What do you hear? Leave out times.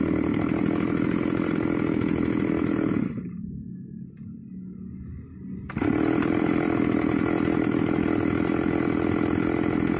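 Freshly rebuilt Stihl MS 381 two-stroke chainsaw on a test run.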